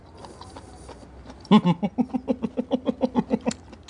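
A man eating: faint chewing clicks, then about two seconds in a short voiced sound followed by a quick, even run of about a dozen pulsing vocal sounds made through a mouthful of food.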